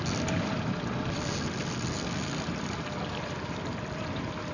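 Boat under way at trolling speed: a steady rush of motor noise and water along the hull.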